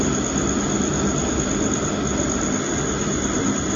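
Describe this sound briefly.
Steady background hiss and room noise picked up by a phone's microphone, with a faint low hum and no distinct events.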